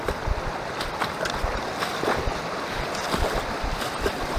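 Rushing water of a fast mountain creek, broken by sharp splashes as a hiker wades across it in boots.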